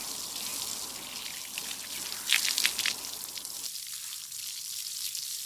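Steady low hiss of background noise, with a few short, soft hissing sounds around the middle. The low hum beneath it cuts out about four seconds in.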